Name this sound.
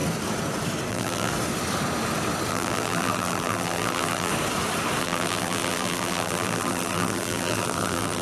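propane torch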